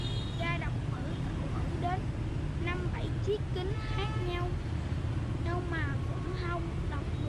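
A boy reading aloud in Vietnamese from a schoolbook, over a steady low rumble of street traffic.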